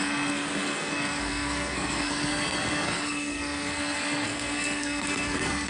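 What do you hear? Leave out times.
Makita cordless handheld vacuum cleaner running steadily with a motor whine and airflow rush, sucking up brick dust from freshly drilled holes.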